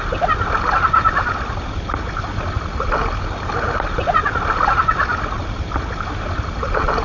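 Bursts of high, chattering, cackling calls about every two seconds over a low steady rumble, with a few sharp clicks; the uploader presents it as the shrill cackling laughter of a forest ghost.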